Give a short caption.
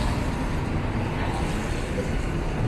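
Steady street ambience of road traffic passing on a rain-wet city street.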